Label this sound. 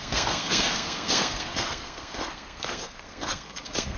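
footsteps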